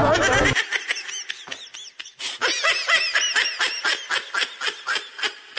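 A loud blast of noise cuts off abruptly under a second in. It gives way to laughter: a rapid run of 'ha-ha' pulses that starts faintly and grows louder about two and a half seconds in.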